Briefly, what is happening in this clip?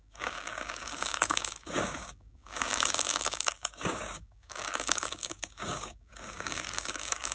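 Snow-packed fizz slime being squeezed, folded and pressed by hand, giving a crunchy, fizzing crackle.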